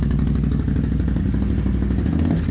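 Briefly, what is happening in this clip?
Can-Am Renegade XMR 1000R's V-twin engine idling steadily just after starting.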